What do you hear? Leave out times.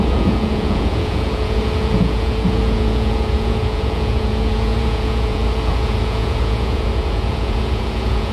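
Seibu 2000 series electric train running, heard from inside the passenger car. There is a steady rumble of wheels on rail, with a hum of several steady tones from the traction equipment.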